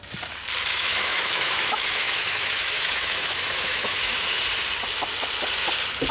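Grain chicken feed pouring from a plastic scoop into a feeder: a steady rustling hiss lasting about six seconds. A quick run of knocks follows near the end.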